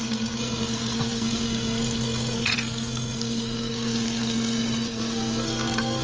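Raw chicken pieces sizzling in hot oil with minced garlic in a nonstick pan, the meat freshly added. A single sharp clack comes about two and a half seconds in, the metal spoon knocking the pan.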